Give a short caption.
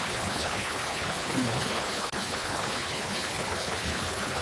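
Steady rush of water cascading down a stepped fountain wall.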